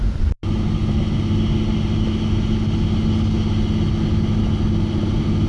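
John Deere 6150R tractor's six-cylinder diesel engine running steadily at a distance under load while pulling a plough. The sound cuts out for a moment about half a second in, then the steady engine hum carries on.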